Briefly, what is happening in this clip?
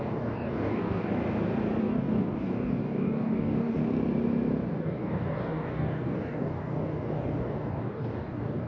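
Motor scooter being ridden through city traffic: its engine note rises and falls as it speeds up and eases off, over steady road and wind noise.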